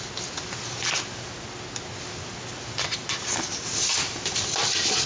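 Paper sticker sheets being handled on a planner: scattered light rustles and taps, sparse at first and busier over the last two and a half seconds.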